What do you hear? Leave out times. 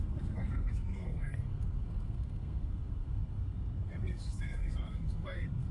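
A moving vehicle's steady low road and engine rumble, heard inside the cabin.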